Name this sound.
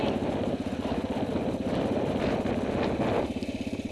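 ATV engine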